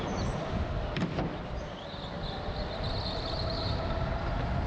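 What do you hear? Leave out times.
Go-kart at racing speed.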